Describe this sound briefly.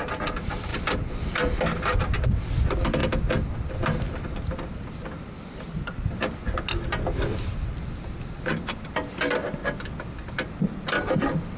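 Ratcheting wrench clicking as it turns bolts on an intake airbox. Scattered clicks and knocks come first.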